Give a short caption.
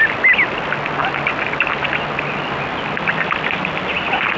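Mallard ducklings peeping, many short high chirps scattered throughout.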